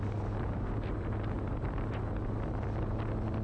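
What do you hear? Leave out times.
Wind buffeting a camera held out of a moving car's window, over the steady hum of the car's engine and road noise.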